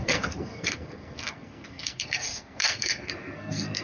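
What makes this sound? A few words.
spray can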